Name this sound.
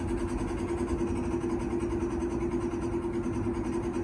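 fuel pump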